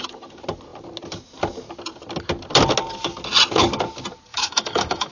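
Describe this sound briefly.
Plastic dashboard trim frame around a van's radio and climate-control panel being pried off by hand. Several sharp snaps as its retaining clips let go, with plastic rattling and scraping between them.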